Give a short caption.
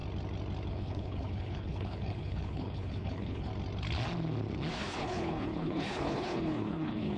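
2017 Dodge Charger Daytona 392's 6.4-litre HEMI V8, straight-piped with catless mid-pipes and no resonator or muffler, running loud at idle.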